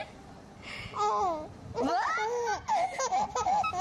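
A baby laughing in short bursts: a brief laugh at the start, another a little after a second in, then a longer run of repeated laughs from about two seconds in.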